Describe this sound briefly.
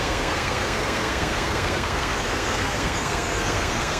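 Waterfall pouring into a pool: a steady rush of falling water.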